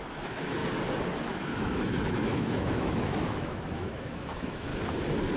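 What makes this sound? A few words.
sea waves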